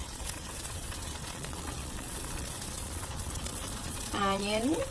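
Bánh xèo batter with its filling sizzling steadily in an oiled pan over medium heat. A brief bit of voice cuts in near the end.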